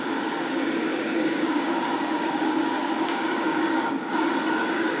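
Dremel booster fan, a plastic inline duct fan, running at full speed with its ports open: a steady rush of air over an even motor hum, which sounds pretty powerful.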